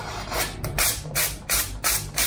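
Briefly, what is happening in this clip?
Freshly sharpened kitchen knife slicing through a magazine page in a paper-cutting sharpness test. A longer hissing cut comes first.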